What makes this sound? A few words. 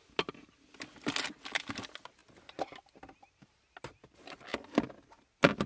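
spoon on tray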